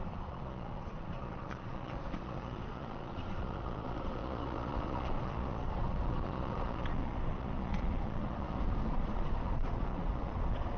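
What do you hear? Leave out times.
Mercedes-Benz Citaro C2 city bus idling with a steady low engine hum.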